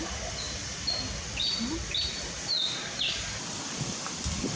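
Birds chirping: a quick run of short, high notes, several dropping in pitch, over about the first three seconds, against a steady outdoor background hiss.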